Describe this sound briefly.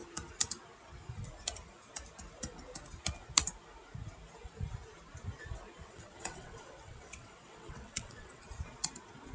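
Typing on a computer keyboard: faint, irregular keystrokes in short runs with brief pauses between them.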